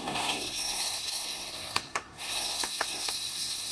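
A small brushed motor spinning a clear plastic reduction gearbox, giving a steady rattling gear whirr. It stops briefly about two seconds in, then runs again, with a few sharp clicks.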